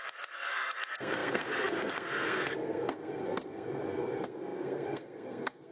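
Hand hammer striking a hot railroad spike on a small anvil, blows coming about twice a second. A steady rushing noise comes in underneath about half a second in.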